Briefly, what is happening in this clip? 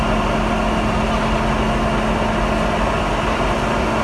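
Cabin noise of a Boeing 717-200 airliner on the ground before takeoff.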